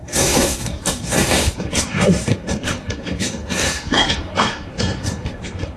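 Close-up eating sounds: noodles slurped and a raw cucumber bitten and chewed, a busy run of short wet slurps and crunches.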